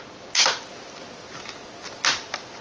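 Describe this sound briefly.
Plastic screen bezel of a Toshiba Satellite L755 laptop being pressed back onto the lid, its snap clips clicking into place one after another.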